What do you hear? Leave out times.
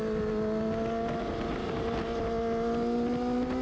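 Sport motorcycle engine idling.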